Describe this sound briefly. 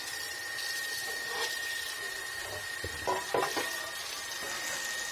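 Kitchenware clattering at a counter.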